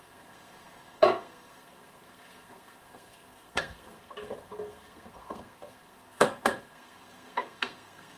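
Wooden spoon and cutting board knocking and scraping against a white enamel pot while chopped vegetables are stirred in it. There is one sharp knock about half a second in, a run of softer scrapes and knocks, then two quick pairs of clacks near the end as the spoon is tapped and laid down on the wooden board.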